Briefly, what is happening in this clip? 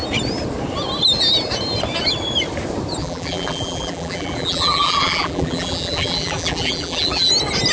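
A flock of ring-billed gulls calling: many short, bending cries scattered throughout, over a steady low background rumble.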